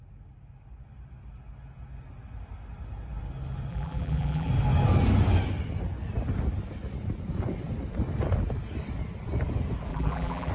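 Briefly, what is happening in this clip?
Freight train approaching and passing through the station at speed.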